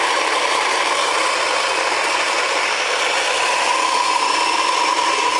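The built-in coffee grinder of a Saeco Incanto Classic superautomatic espresso machine running steadily, grinding beans at the start of a brew cycle, a loud grinding whir with a steady whine in it.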